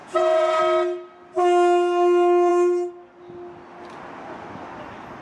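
Two-tone horn of an approaching LNER InterCity 225 electric train, sounded as two blasts: a one-second blast, then a longer one of about a second and a half. After that comes the growing rumble of the train running in.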